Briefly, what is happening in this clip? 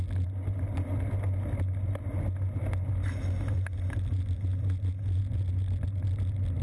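Steady low rumble of road vibration and wind on a seat-post-mounted GoPro Hero 2 in its housing as the bicycle rides over wet pavement, with scattered faint ticks.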